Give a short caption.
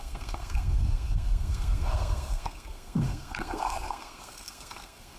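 Canoe being paddled: paddle strokes and a few knocks against the hull.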